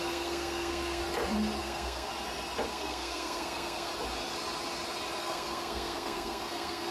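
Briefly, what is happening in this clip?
Realme TechLife robot vacuum running.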